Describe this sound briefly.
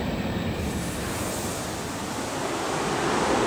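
Jet airliner flying low overhead on final approach to land.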